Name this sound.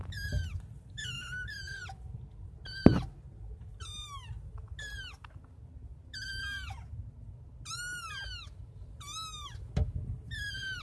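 kitten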